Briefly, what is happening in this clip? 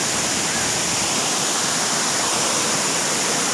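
Shallow rocky river rushing over stones: a steady, even rush of water.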